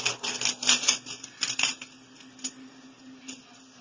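Pyraminx puzzle being turned by hand: a quick run of light plastic clicks and rattles in the first two seconds, then a few scattered clicks, over a faint steady hum.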